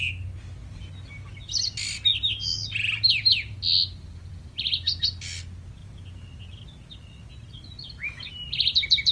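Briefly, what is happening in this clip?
Springtime songbird chorus.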